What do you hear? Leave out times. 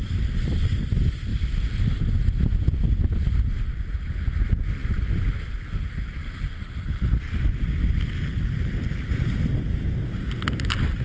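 Wind buffeting the microphone in a heavy, gusting rumble, over the rushing hiss of water and spray off a Class 40 racing sailboat's hull moving fast through the sea, with a few sharp knocks.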